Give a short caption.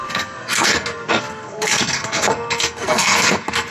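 A circuit board fitted with a finned aluminium heatsink being handled and turned in the hand.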